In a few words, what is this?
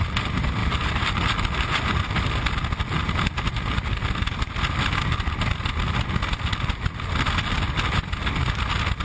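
wind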